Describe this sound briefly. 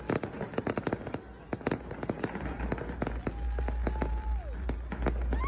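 Fireworks display.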